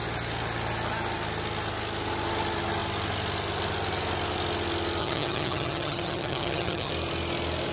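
Diesel tractor engines running loud and steady, the Sonalika nearest, under heavy pulling load as it drags against another tractor hitched behind it, its front wheels lifting. In the second half the low engine note turns into a slower, distinct throb as the engine labours.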